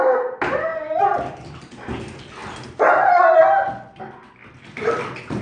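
German Shepherd barking and yipping in high-pitched, excited calls, in a loud bout at the start and another about two and a half seconds in, directed at a decoy in a bite suit.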